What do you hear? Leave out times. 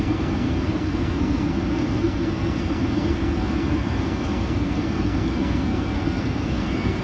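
Steady cabin noise inside a Boeing 747-400 on the ground, its Rolls-Royce engines running at idle.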